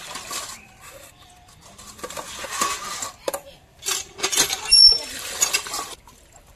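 Water splashing in three bursts as raw fish pieces are washed by hand in a steel bowl and moved into a steel pot, with metal clinks. In the second half, water from a hand pump gushes into the steel pot, with one loud knock about four and a half seconds in.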